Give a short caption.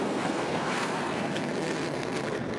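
Jet aircraft engine noise: a steady, loud rushing roar.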